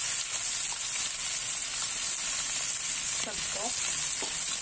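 Sliced red and yellow bell peppers and onion sizzling steadily in olive oil in a frying pan.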